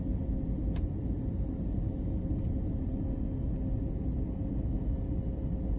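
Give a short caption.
Steady cabin noise inside an airliner descending on approach: a low rumble of the engines and airflow with a constant hum through it.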